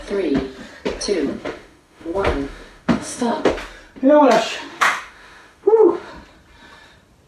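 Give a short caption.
Burpees on a plastic aerobic step.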